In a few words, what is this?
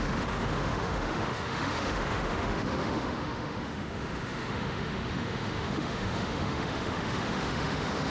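ocean surf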